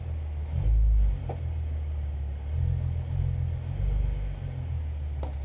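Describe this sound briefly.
2015 Mustang's 3.7-litre V6 running low with its front wheels on drive-on ramps, with a few light clicks and a couple of deeper surges.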